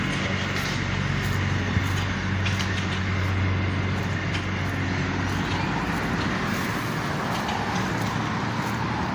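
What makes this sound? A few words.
vehicle engine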